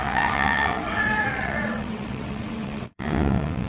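A rooster crowing once, a call of about two seconds that falls in pitch near its end, over a steady low hum.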